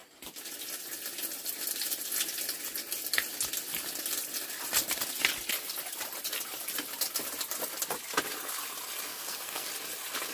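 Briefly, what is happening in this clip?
Water running steadily from a hose into a plastic basin, with scattered small clicks and knocks.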